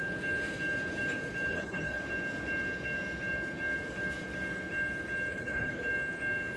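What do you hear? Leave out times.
Freight train of tank cars rolling past: a steady rumble and rattle of steel wheels on the rails. Over it, a grade-crossing warning bell rings in quick, even strokes.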